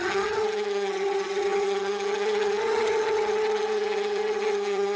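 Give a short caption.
Quadcopter's Sunnysky 2300KV brushless motors with 5x4 props whining.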